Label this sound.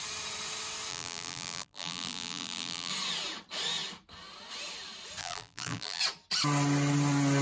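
power drill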